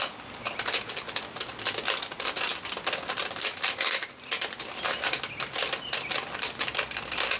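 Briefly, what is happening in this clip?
Stiff Eastsheen 2x2 puzzle cube being turned fast by hand: a rapid, irregular run of plastic clicks and clacks as the layers are twisted. The cube is stiff and turns hard.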